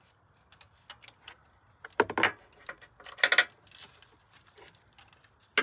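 Ratchet, extension and spark plug socket clicking and clinking against metal while a spark plug is being loosened. There are scattered light ticks, two louder clanks about two and three and a half seconds in, and another near the end.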